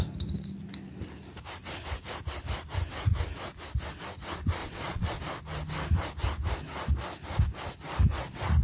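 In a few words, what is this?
cloth scrubbing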